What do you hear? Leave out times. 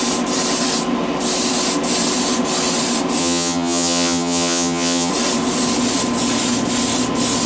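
Airbrush spraying olive-tinted 2K urethane clear coat in many short hissing bursts as the trigger is worked.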